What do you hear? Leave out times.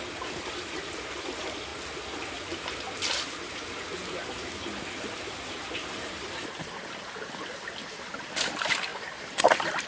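Shallow forest stream trickling over rocks.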